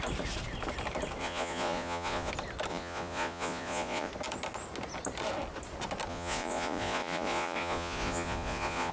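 Irregular plastic clicks and knocks from handling a 2004 Chevrolet Silverado's loosened interior door panel while its courtesy-light bulb socket is worked out of the panel. The sharpest knock comes a little before the end.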